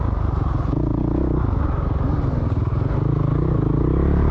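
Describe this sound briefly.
Off-road motorcycle engine ridden hard through an enduro race test.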